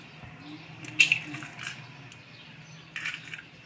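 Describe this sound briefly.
A metal spoon and kitchenware clinking against a ceramic bowl and a small cup while ingredients go in: about ten sharp, irregular clinks and taps, some in quick pairs, over a faint steady hum.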